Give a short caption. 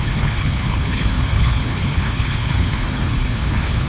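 Petrol brush cutter running steadily as it trims grass, mixed with the continuous rumble of street traffic.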